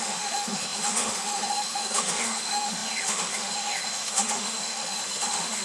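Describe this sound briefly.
Water streaming from a clear plastic tube and splashing onto toy tractors, fed by a mini water pump running steadily with a constant hum and a thin high whine.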